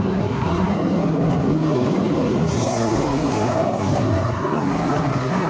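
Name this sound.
vehicle engine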